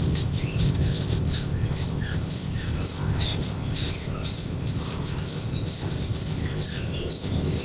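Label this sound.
nestling bird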